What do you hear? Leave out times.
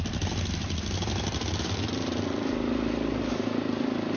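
Suzuki DR-Z400 single-cylinder four-stroke dirt bike engines running as the bikes ride off across a dirt yard.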